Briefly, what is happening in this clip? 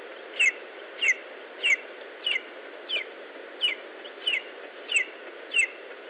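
A lesser spotted eagle chick calling over and over.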